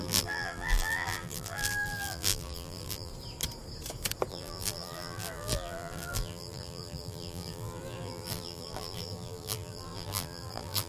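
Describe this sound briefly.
Crickets chirping in a steady high pulsing trill.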